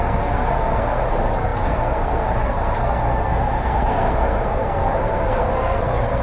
Songshan-Xindian Line, Taipei City - In the subway